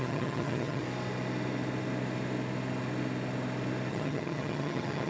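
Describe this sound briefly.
Engine running steadily to power a hydraulic cable puller pulling new sewer pipe through the old line.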